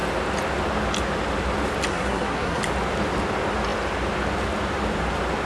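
Steady hiss and low hum, over which a few faint, sharp, wet clicks come from eating rice and curry by hand.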